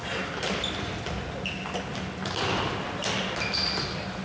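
Indoor handball game: the ball thudding as it bounces on the court, with short high squeaks of shoes on the hall floor. The sharpest thud comes about halfway through, with another soon after.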